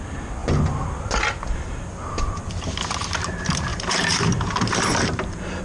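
Footsteps and knocks on an aluminium stepladder and the boat deck, with scattered rattling and scraping clatter. The loudest bursts come about two and a half to four and a half seconds in.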